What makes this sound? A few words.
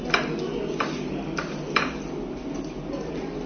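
cutlery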